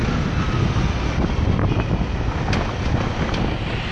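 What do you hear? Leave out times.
Riding a scooter: wind rushing over the camera's microphone, mixed with the scooter's engine and the tyres on cobblestones, with many small knocks.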